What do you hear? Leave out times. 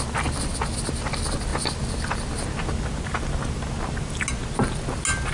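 Close-miked chewing and mouth sounds of a person eating.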